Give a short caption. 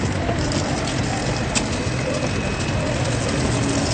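Steady low outdoor rumble with a few light clicks scattered through it.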